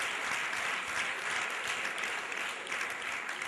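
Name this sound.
applause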